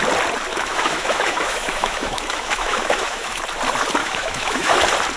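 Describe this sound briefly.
Emperor penguins splashing in and out of a water hole in sea ice: continuous gurgling water with many small splashes and drips.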